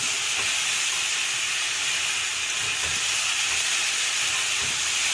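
Okra and potato curry frying in hot oil in an aluminium kadai: a steady, even sizzle, with the spatula stirring it.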